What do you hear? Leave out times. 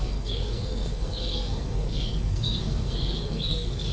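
Dawn chorus: many songbirds singing at once, a continuous tangle of high chirps and trills, over a steady low rumble of wind on the microphone.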